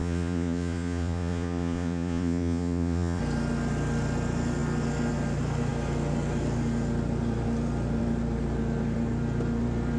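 Stand-on zero-turn mower's engine running steadily as it drives across the lawn mowing, with a constant drone.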